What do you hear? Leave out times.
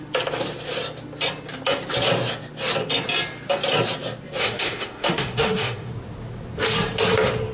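A pop-up toaster being handled: a quiet start.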